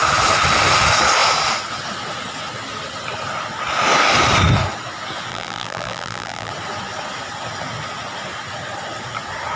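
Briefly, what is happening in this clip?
Cyclone wind and heavy rain.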